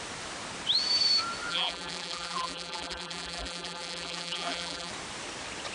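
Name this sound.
whistle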